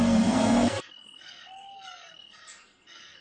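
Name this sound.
animal calls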